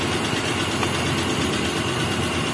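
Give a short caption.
A pan of pork and chicken simmering in coconut milk on the cooktop.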